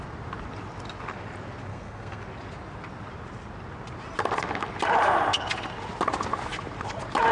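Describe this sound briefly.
Tennis match sound: crowd applause fading out.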